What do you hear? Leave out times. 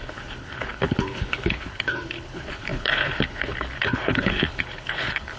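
Underwater diving noise picked up by a GoPro in its housing on a diver's scooter.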